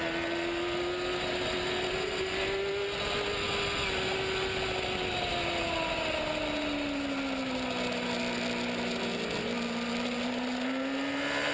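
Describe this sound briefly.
Race motorcycle engine heard from a camera mounted on the bike, running at high revs at racing speed.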